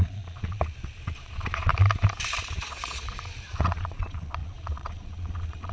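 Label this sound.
zip line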